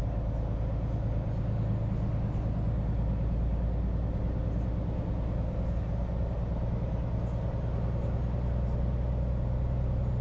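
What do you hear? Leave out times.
Scania P410 truck's diesel engine running steadily while driving, with a deep engine hum.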